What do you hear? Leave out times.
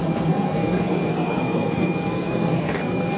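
Aircraft turbine engine running steadily at idle: a loud, even rush of noise with steady high-pitched whine tones.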